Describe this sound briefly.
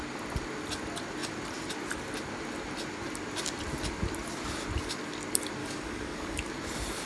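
Close-miked chewing of ramen noodles, with many small wet mouth clicks and a few soft thumps.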